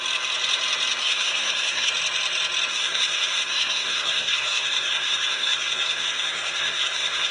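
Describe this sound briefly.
The sound decoder in an N scale EMD SD7 is playing an EMD 16-cylinder 567C two-stroke diesel prime mover through a tiny 8x12 mm speaker as the model runs along the track.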